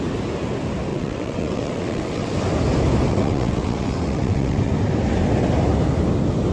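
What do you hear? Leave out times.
Ocean surf breaking and washing up a sandy beach.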